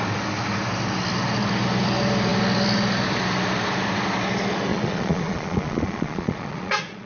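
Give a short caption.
Traffic heard from inside a moving car: steady tyre and road noise with the low drone of a Mitsubishi Fuso ten-wheeler truck's diesel engine running alongside.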